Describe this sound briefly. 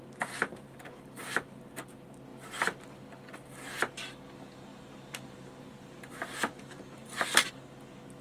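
Chef's knife cutting yellow potatoes into chunks on a cutting board: a dozen or so irregular knocks as the blade goes through the potato onto the board.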